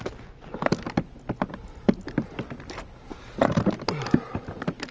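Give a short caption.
A wet Pelican Vault V770 hard rifle case being hauled out of the water onto rock: water splashing and running off it.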